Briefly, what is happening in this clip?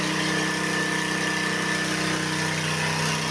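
Small petrol engine of a Kisankraft KK-P 999 portable power sprayer, pull-started.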